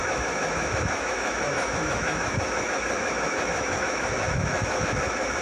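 Steady mechanical hum of a running machine, with a thin high whine and a few soft low bumps.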